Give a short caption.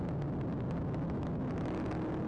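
Police patrol car at full acceleration during a pursuit, heard from inside the cabin as loud, steady engine and road noise.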